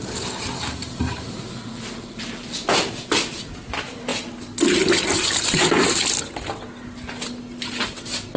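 Water sloshing and splashing in an earthenware bowl as it is rinsed, in a few short bursts and a longer swirl midway, with a couple of sharp knocks near the end.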